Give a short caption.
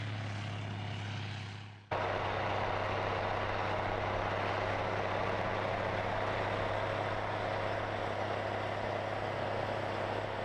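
Steiger Cougar ST280 tractor's diesel engine running steadily under load while pulling a mulch finisher through the soil.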